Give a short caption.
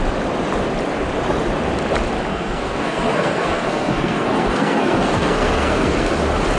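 Small sea waves washing, with steady wind.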